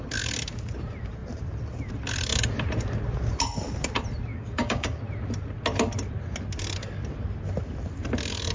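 Long-handled ratchet wrench turning an axle shaft flange nut on a bus rear hub: short runs of ratchet clicking, with a sharp metallic click about three seconds in and a few more knocks and clinks after it. The nut is not tightening, and the mechanic takes it to be stripped if not broken.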